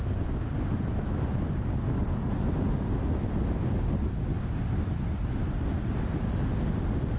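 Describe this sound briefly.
Car driving along: a steady low rumble of tyres on the road and the engine.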